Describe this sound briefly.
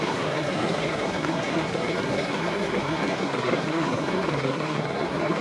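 A heavy engine running steadily at an unchanging speed.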